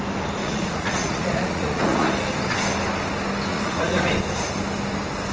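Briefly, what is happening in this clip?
Air rowing machine's fan flywheel whirring steadily while someone rows, with a steady low hum underneath.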